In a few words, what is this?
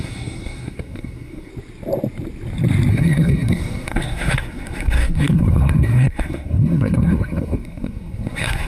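scuba bubbles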